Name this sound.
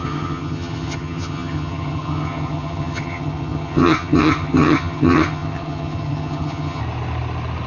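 duck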